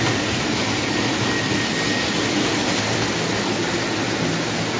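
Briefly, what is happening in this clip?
Märklin H0 model trains running on the layout: a steady whir of the locomotive motor with the running noise of wheels on the track.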